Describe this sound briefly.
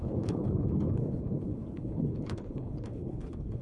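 Thunder rumbling in several rolling swells over steady rain.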